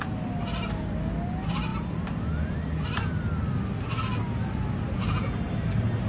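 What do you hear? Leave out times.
Street noise with a steady low rumble of traffic and a siren wailing slowly up and down.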